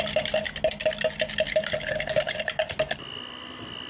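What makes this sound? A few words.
egg beating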